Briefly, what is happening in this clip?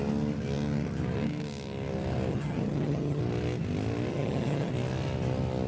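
Off-road vehicle engines revving hard again and again, the pitch climbing and dropping, over a steady rumble, as a stuck truck is towed out of the mud by a buggy on a strap.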